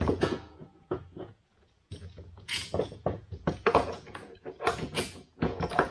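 Irregular clicks, knocks and rattles of bar clamps being fitted and tightened, pressing steam-bent wood strips against a bending form.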